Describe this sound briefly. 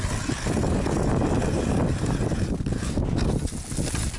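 Wind buffeting the microphone in irregular gusts, the loudest sound, while a hand ice auger is turned through lake ice.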